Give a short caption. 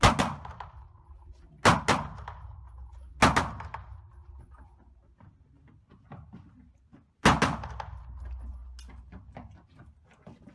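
Luvo LA-15 9×19 mm pistol-calibre AR-15 rifle firing about a dozen shots, some as quick pairs and some singly.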